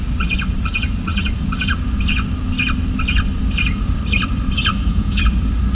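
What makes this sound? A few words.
falcon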